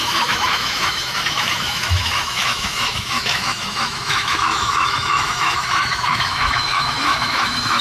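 Battery-powered toy train running on plastic track: a steady, rapid clicking and whirring of its small motor and gears. There is a soft low thump about one and a half seconds in and a louder one near the end.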